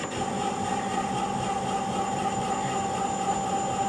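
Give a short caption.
Lobo CNC mini mill's X-axis servo motor driving the table along its leadscrew during the homing run, moving it toward its hard stop: a steady mechanical whine.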